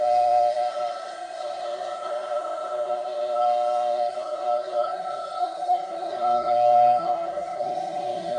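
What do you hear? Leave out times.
Thunderbolt 1003A three-phase rotating tornado siren sounding a steady alert tone, growing louder and softer as the horn turns.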